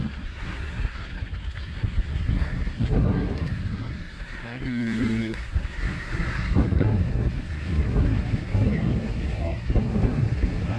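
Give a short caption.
Wind buffeting an action-camera microphone while skiing down a spring snowfield, with the hiss of skis scraping over the coarse spring snow underneath.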